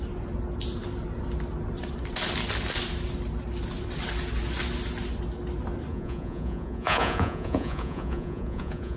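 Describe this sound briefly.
Handling noises from an iPad case and a plush sleeve being worked with the hands: irregular rustling, crinkling and scraping of fabric and plastic, with a few sharp knocks.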